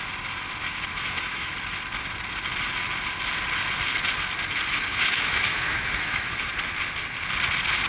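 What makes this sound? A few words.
motorbike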